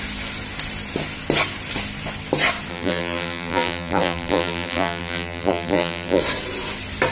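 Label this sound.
stirring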